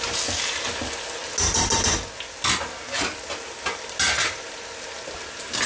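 Plov's zirvak of lamb, onion and carrot frying hard in a steel pot with a steady sizzle. A quick cluster of sharp knocks comes about one and a half seconds in, and single knocks and scrapes follow near three and four seconds, from the pot being handled and its contents stirred.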